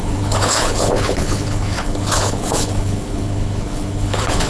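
Paper pages of old sewing magazines being lifted and turned by hand: a few soft rustles and brushes, with a light tap about two and a half seconds in.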